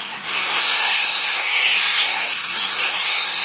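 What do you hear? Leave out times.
Makita DHS900 36V brushless cordless circular saw cutting wood.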